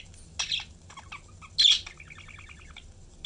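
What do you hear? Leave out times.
Budgerigars chirping.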